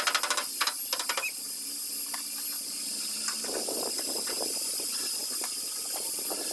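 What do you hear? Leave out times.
A steady hiss.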